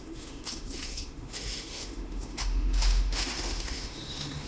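Plastic packaging crinkling and rustling in irregular bursts as bagged components are handled, loudest about three seconds in.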